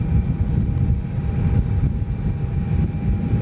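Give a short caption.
Aircraft engines and rumble heard from inside the cabin as the plane rolls along the runway.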